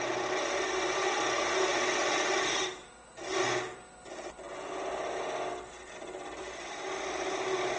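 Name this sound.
lathe tool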